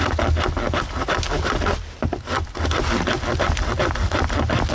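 Sawback spine of a Reapr Tac Bowie knife sawing through a dead wooden stick in quick, rasping strokes, about four or five a second.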